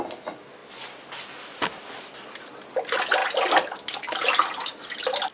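A bowl dipped into a basin of liquid majolica glaze-base and lifted out full, the glaze sloshing and splashing for a couple of seconds past the halfway point. Before that come a few light knocks as bisque tiles are set down on wooden bars.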